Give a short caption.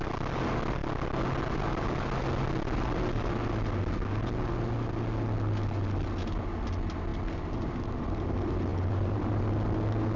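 Honda S2000's four-cylinder engine pulling hard on track, heard from inside the cabin over road and wind noise.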